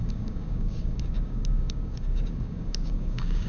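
A stylus writing a short note on a tablet screen: a scatter of light ticks and scratches from the pen strokes, over a low steady hum.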